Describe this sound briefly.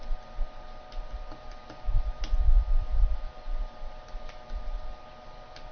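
Typing on a computer keyboard: scattered, irregular key clicks as commands are entered, over a faint steady hum.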